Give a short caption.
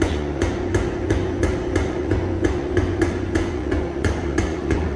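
1973 Jawa 250's single-cylinder two-stroke engine idling through its twin exhausts.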